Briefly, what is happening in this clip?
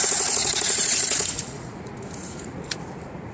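Cyma AK airsoft electric gun (AEG) firing a full-auto burst.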